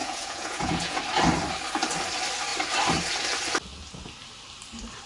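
Sliced potatoes and carrots sizzling in a cast-iron skillet, with the scrape of a utensil stirring them. The sizzle drops away suddenly about three and a half seconds in, leaving a faint hiss.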